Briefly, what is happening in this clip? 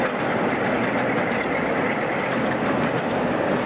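British Rail Class 37 diesel locomotive running past at a steady, loud level, its diesel engine working, with wheels clicking over the rail joints and pointwork.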